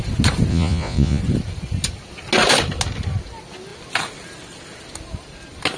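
A few scattered sharp knocks, with one louder clatter about two and a half seconds in, over a low rumble that dies away around the middle.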